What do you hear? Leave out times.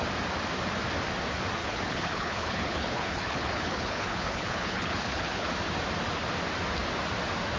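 Water gushing through a canal lock's wooden gates into the stone lock chamber.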